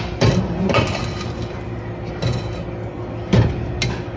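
Wooden spoon knocking and scraping against a stainless steel saucepan of sugar syrup: a few sharp knocks, the loudest about a second in, with two more near the end.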